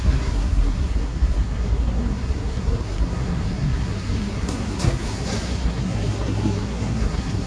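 Car engine running with a steady low rumble, heard from inside the cabin, with a few light clicks about four and a half seconds in.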